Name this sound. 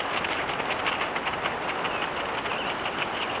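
footsteps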